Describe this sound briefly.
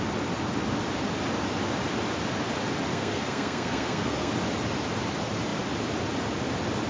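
Sea waves breaking and washing in over a rocky shore, a steady rushing surf.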